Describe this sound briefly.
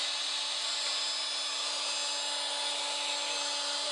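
Router spindle on a CNC machine running at a steady high-speed whine, its bit cutting a groove through plywood.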